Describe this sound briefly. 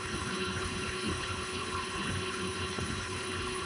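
FDM 3D printer printing a test piece: a steady hum from its fans, with the stepper motors buzzing through short, evenly repeated moves of the print head, and a couple of faint clicks.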